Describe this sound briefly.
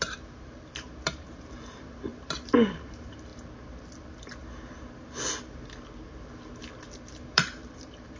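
Close-up chewing and mouth sounds of someone eating lamb curry with rice, with scattered sharp clicks and scrapes of a metal spoon on the plate.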